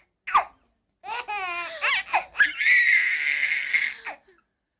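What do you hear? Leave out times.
A baby laughing in repeated bursts of high-pitched chuckles, breaking into longer, louder breathy squeals of laughter now and then.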